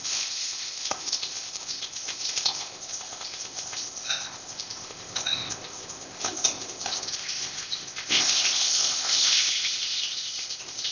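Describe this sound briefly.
Katla fish pieces frying in hot mustard oil in a metal karahi, a continuous sizzle and crackle, with clicks and scrapes of a metal spatula against the pan as pieces are turned and lifted out.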